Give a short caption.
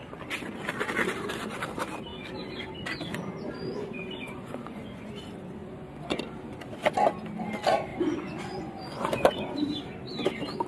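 Lighting a clay mud stove (chulha): scattered light clicks and rustles of newspaper and kindling being handled, with faint bird chirps in the background.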